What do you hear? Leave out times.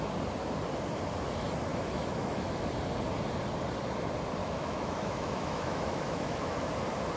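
Atlantic surf breaking and washing up a sandy beach: a steady rushing wash of waves.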